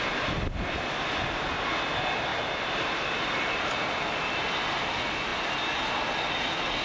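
Embraer ERJ regional jet's rear-mounted Rolls-Royce AE3007 turbofans running as the jet moves along the runway: a steady, loud rush of jet noise with a faint high whine.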